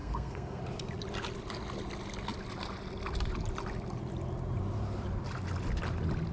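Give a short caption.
Shallow stream running steadily over a riffle, with water sloshing close to the microphone and scattered small clicks and knocks.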